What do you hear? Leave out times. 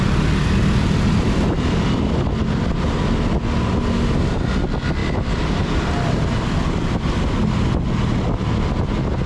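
Motorcycle engine running at low speed in dense traffic, mixed with the hum of surrounding scooters and cars.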